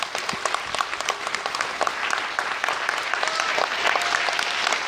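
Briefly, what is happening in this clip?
Theatre audience applauding at a curtain call.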